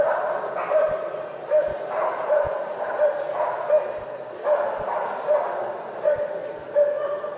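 A dog yapping persistently at a steady pitch, about two short barks a second, over the murmur of background chatter.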